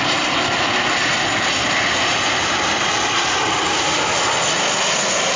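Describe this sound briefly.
Boeing 737-700's CFM56-7B turbofan engines on final approach, growing steadily louder as the jet comes in low and passes overhead. A high whine falls in pitch as it goes by.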